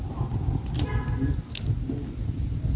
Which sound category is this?
Sound effects > Natural elements and explosions